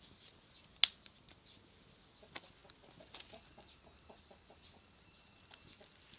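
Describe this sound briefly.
Wood fire crackling.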